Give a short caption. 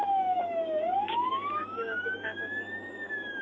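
Police patrol car siren in wail mode, heard from inside the car.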